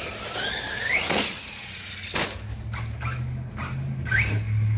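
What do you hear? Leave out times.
Redcat Landslide XTE electric RC truck running on 4S LiPo: its motor whines up in pitch with each burst of throttle.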